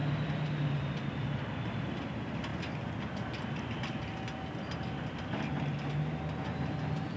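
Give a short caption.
Norfolk Southern double-stack intermodal freight cars rolling past and away: steel wheels rumbling and clicking over the rail joints, with a thin high wheel squeal wavering in pitch. The sound fades as the train recedes.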